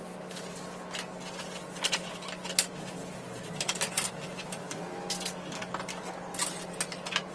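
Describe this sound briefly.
Flat metal bars clinking and clicking as they are handled and set down on a plywood board, with sheet rustle, over a steady low hum.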